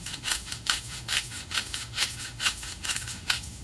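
Hand-twisted pepper grinder cracking black peppercorns, a run of short crunching grinds about two a second.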